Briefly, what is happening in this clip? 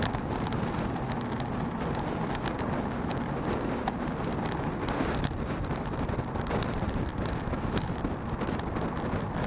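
Steady wind rush over a bike-mounted camera's microphone on a road-bike descent at speed, mixed with tyre and road noise and scattered small clicks.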